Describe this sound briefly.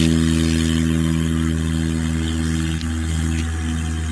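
Single-engine piston tow plane running at idle.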